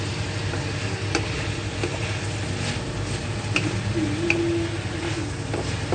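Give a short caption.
Diced potatoes and vegetables sizzling in a wok while a spatula stirs them, with scattered clicks of the spatula against the pan.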